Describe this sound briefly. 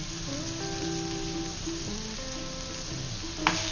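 Chopped ginger sizzling in sesame oil in a metal kadai while a steel spoon stirs it, scraping and clicking against the pan.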